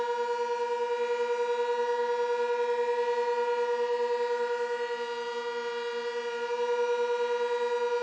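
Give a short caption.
Sentry 16V1T-B outdoor warning siren sounding the Alert signal, one steady tone.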